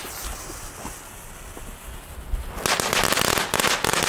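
Magic Whip ground firework burning with a steady hiss, then about three seconds in breaking into loud, rapid crackling, a dense run of small pops.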